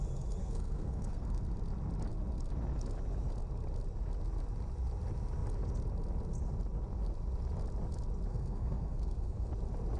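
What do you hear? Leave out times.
Loud, steady wind rumble buffeting the microphone of a bicycle descending fast, mixed with the noise of tyres rolling on asphalt.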